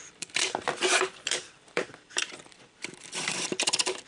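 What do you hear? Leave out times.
Metal drawer slides being handled and fitted to a wooden drawer: scattered sharp clicks and knocks with short scraping passes.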